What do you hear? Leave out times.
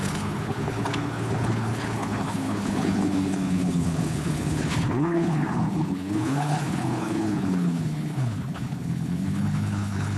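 Audi R8 engine revving and accelerating through the gears, its pitch climbing and dropping again and again.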